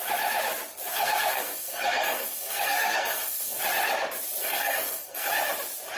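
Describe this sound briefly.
Graco Magnum ProX17 airless paint sprayer running while primer is sprayed onto a ceiling.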